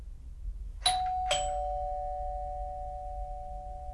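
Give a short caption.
Two-tone doorbell chime, a ding-dong.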